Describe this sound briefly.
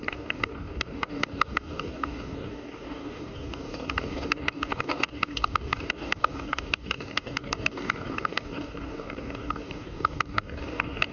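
Mountain bike descending a dirt singletrack at speed: a steady rumble of tyres and wind, with constant irregular rattling clicks from the chest-mounted camera banging on its mount.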